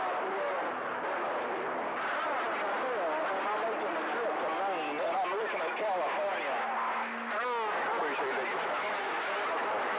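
CB radio receiver on channel 28 (27.285 MHz) picking up distant skip: garbled, unintelligible voices of stations talking over one another, buried in steady static. About three-quarters of the way through there is a short steady tone, followed by a quick warbling chirp.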